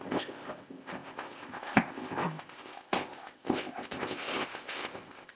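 Cardboard box being opened and handled, with rustling of the clear plastic wrap around the hand covers inside and a couple of sharp knocks, the loudest about three seconds in.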